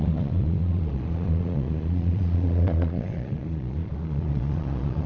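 Cars and pickup trucks driving slowly past one after another, engines running with a steady low hum over tyre noise on the pavement.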